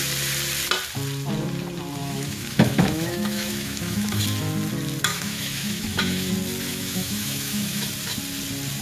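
Glass noodles sizzling in a hot metal wok as they are stir-fried with a metal spatula. The spatula scrapes and clacks against the wok at irregular moments over the sizzle.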